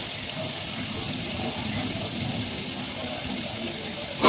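Gujiyas deep-frying in hot oil: a steady hiss with light bubbling. Near the end, a single short, loud crack stands out above the frying.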